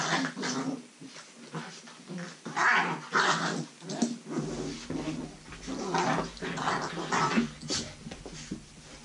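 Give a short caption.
Belgian Malinois puppies growling as they play, a continuous low growl broken several times by sharper, louder outbursts.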